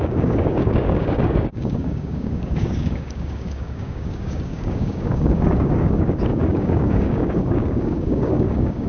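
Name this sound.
wind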